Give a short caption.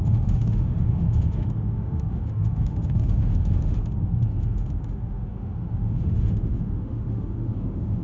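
Road and engine noise inside a moving car's cabin: a steady low rumble that swells and eases slightly, with scattered faint clicks.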